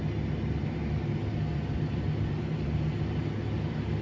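Tractor engine running steadily under load while pulling an air seeding drill through mud, a low, even drone heard from inside the cab.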